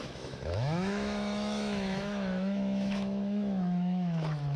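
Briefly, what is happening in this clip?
Stihl two-stroke chainsaw revving to full throttle in three long bursts.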